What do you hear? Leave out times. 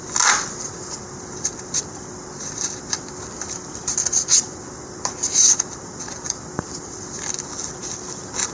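Hands handling a phone with a mesh card-wallet pouch on its back: fingers rubbing and scratching on the case and pouch, with scattered small clicks and taps.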